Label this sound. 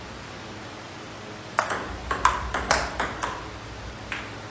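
table tennis ball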